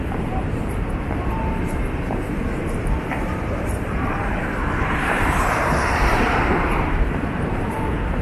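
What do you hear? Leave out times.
City street ambience: a steady low rumble of traffic with faint distant voices.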